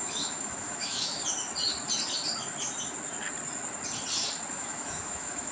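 Cockatiel chirping in short high bursts about a second in and again past the middle, over a loud, steady rushing noise with a thin constant high whine.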